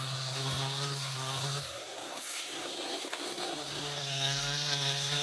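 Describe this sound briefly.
Petrol chainsaw's two-stroke engine revving up and down.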